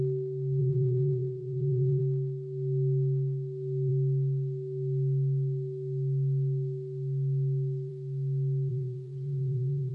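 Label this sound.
bowl bell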